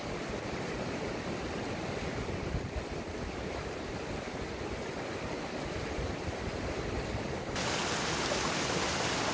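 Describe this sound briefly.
Rushing water of a rocky mountain stream tumbling over boulders and rapids, a steady unbroken rush.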